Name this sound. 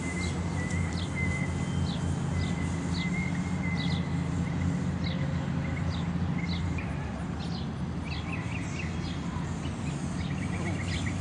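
bird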